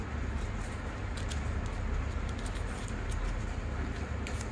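A sheet of paper being folded and creased by hand: a few faint, scattered crinkles and taps over a steady low hum.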